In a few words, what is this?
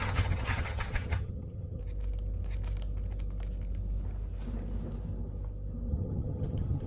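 room tone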